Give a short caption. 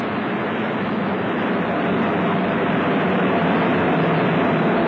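Piston aircraft engines droning steadily.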